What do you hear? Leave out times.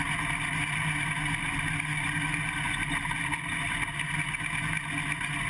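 Winged late model race car engine running steadily at low speed, with no revving, heard from inside the cockpit.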